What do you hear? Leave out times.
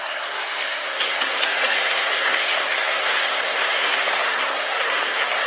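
N-gauge model trains running on the track: a steady whirring hiss of small electric motors and wheels on rails, with faint clicks over the track.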